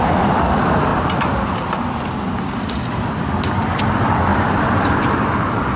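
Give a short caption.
Scattered metallic clicks and clanks as a hydraulic floor jack is pumped and lug nuts are turned with a four-way cross lug wrench.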